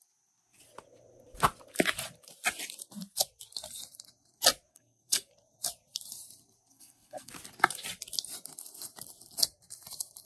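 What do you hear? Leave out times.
Glossy slime being stretched, pulled apart and pressed by hand, making irregular sticky crackles and sharp pops in bursts, with short quiet pauses between handfuls.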